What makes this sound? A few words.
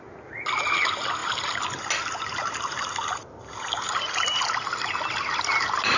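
water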